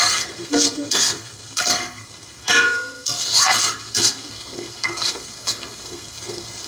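A spatula scraping and knocking against an aluminium wok as green beans and beef are stir-fried, over a faint sizzle. One knock about two and a half seconds in is the loudest and rings briefly, and the strokes thin out near the end.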